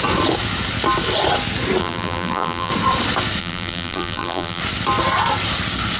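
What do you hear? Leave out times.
Petai beans and onion stir-frying in a wok: oil sizzling under an irregular series of metal spatula scrapes and knocks against the pan.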